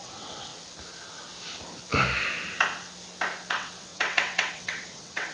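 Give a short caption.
Writing on a board: quick irregular taps and short scratchy strokes as words are written out.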